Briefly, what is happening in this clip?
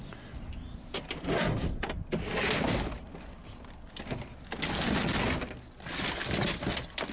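Building waste being rummaged through and shifted in a skip: a run of about five clattering, crashing handfuls of debris with sharp knocks among them.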